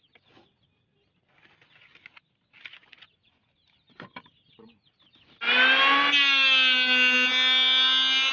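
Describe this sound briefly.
Electric hand planer running as it planes a teak board.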